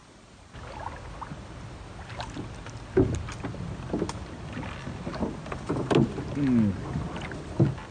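Canoe being paddled through flooded timber: wooden knocks of the paddle and hull, with branches brushing and scraping along the boat. The sounds start about half a second in, and the sharpest knock comes about six seconds in, followed by a brief falling creak.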